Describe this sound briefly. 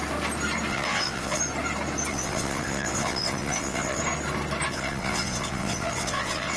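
Komatsu D41PX crawler bulldozer's diesel engine running steadily under load as it pushes soil.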